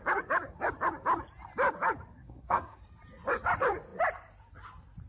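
Dogs barking in quick runs of sharp barks, about four a second. A run opens the stretch, a few single barks follow, then another short run comes, and it trails off near the end.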